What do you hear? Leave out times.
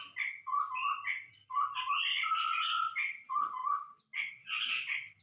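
Chestnut-rumped babblers calling in a lure recording used for bird trapping. Quick runs of low notes alternate with held whistled notes over higher chattering.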